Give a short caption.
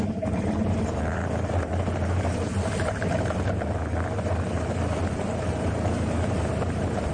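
Suzuki 400 cc ATV engine pulling under load as the quad wades through a shallow creek, with water splashing and churning around the machine.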